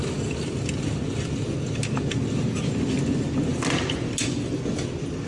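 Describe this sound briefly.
Scattered clicks and small knocks as a locker box is fitted onto a mini crane machine and its screws are set with a small screwdriver, over a steady low hum.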